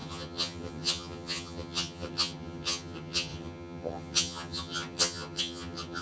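Close-miked eating sounds of crab being chewed: wet mouth smacks and clicks, short and sharp, coming irregularly a few times a second.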